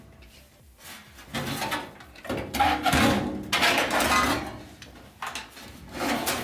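Sheet-metal furnace blower housing scraping and bumping against the cabinet as it is slid back into the furnace. It comes as several rough scrapes of about a second each, with a few knocks.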